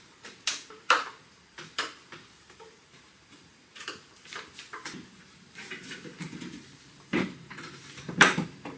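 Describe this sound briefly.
Case panels of a Honda EM400 portable generator being fitted back on and fastened by hand: scattered clicks, taps and knocks.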